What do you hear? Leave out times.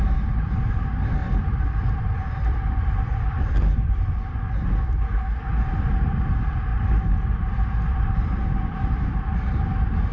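Road bike on Roval Rapide CLX64 deep carbon wheels rolling at about 32 km/h: steady wind rush and rumble on the handlebar camera's microphone with tyre noise on asphalt, under a thin steady hum.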